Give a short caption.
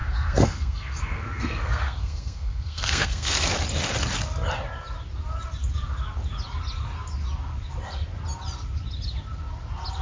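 Mostly faint outdoor quiet. Soft rustles come as vine cuttings and loose soil are handled.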